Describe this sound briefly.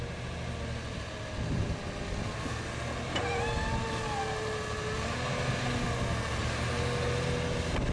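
Komatsu PC360LC-10 excavator's 8.85 L six-cylinder turbo diesel running under load while digging.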